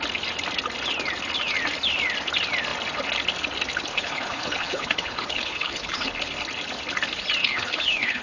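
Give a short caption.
Small garden-pond waterfall trickling and splashing steadily over rocks.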